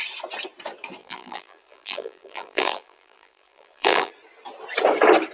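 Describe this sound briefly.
Irregular knocks, thuds and rustles as a homemade judo throwing dummy is swung up and forward through repeated uchi mata entries, with bare feet stepping and turning on the tatami mats.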